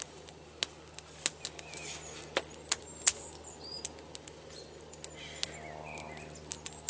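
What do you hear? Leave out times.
Small birds chirping in the open, with irregular sharp pops and crackles from a wood campfire.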